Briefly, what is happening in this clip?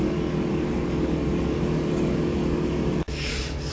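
Drum-type washer-dryer running with a steady hum.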